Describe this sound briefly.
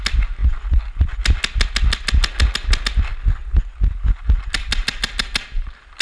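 Paintball markers firing in strings of sharp shots.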